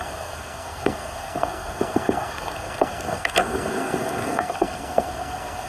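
A dozen or so irregular sharp clicks and knocks over a faint steady hiss, the loudest a close pair about three and a half seconds in.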